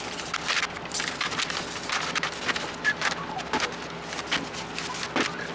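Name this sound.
motor parts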